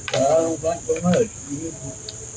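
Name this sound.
cricket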